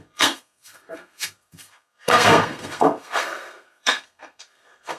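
Wooden knocks and clatter from a heavy timber beam and hand tools being handled on a workbench. There are about a dozen separate knocks, with two louder clunks around the middle.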